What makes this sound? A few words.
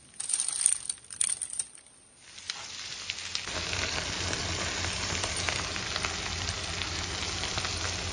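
parchment paper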